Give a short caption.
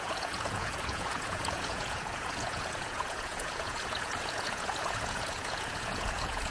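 Mountain stream flowing, a steady, even rush of running water.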